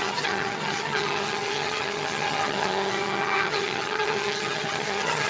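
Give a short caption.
Atomik Barbwire RC boat's electric motor and propeller running at speed with a steady high-pitched whine.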